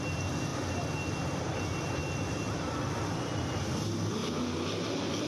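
Monster truck engine running, a loud steady drone with most of its weight low down.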